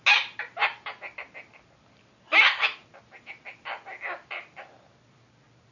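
Goffin's cockatoo babbling a speech-like 'lecture': two runs of rapid, short chattering syllables, each opening with a loud call and trailing off quieter, falling silent near the end.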